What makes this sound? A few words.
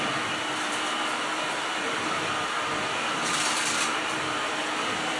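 vacuum cleaner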